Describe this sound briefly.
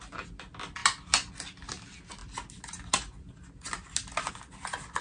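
Small clicks and taps of hands and long fingernails working at a blush duo compact and its packaging, trying to get it open.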